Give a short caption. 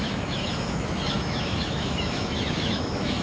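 Wild birds chirping and calling, short high calls repeating throughout.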